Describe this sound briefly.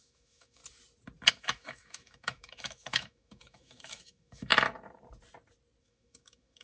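Small metal parts of a folding knife clicking and clinking as they are fitted together by hand during reassembly.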